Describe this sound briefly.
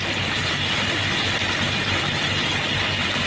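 Canned sardines in their sauce boiling steadily in a frying pan, a continuous bubbling hiss.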